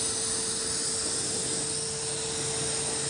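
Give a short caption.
YT160 (R500) low-volume, low-pressure gravity-feed spray gun hissing as it sprays clear coat, with a thin steady whistle in the airflow.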